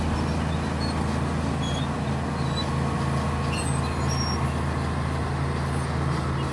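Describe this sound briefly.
LiuGong B160C crawler bulldozer's diesel engine running steadily under load while pushing rock fill, a deep even hum with scattered light clicks.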